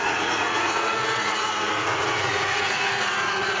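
Several Lightning Sprint race cars' 1000cc motorcycle engines running at speed together, a steady blend of engine tones whose pitches drift slowly.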